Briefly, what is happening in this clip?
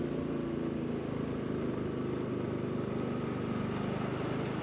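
Motorcycle engine running at low riding speed, its note rising and easing off a few times over steady road and street noise.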